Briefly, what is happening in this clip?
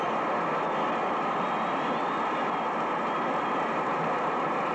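A loud, steady rushing noise with no change in level.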